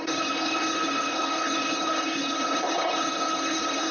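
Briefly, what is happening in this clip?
Table-mounted router running with a steady whine while its cutter moulds a profile into the edge of a hardwood board fed along the fence. The cutting noise comes and goes in several passes, with a few sharp clicks in the later part.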